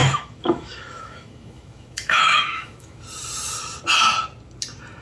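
A man breathing hard through his mouth in three or four short hissing breaths, sucking air against the burn of Carolina Reaper pepper heat.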